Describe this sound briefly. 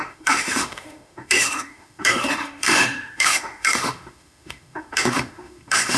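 Metal spatula scraping and knocking against a metal wok while stir-frying a thick sambal chili paste in oil.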